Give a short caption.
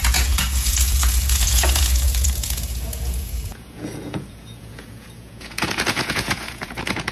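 An egg frying in hot oil in a pan, sizzling and crackling, in two stretches with a short quieter gap between.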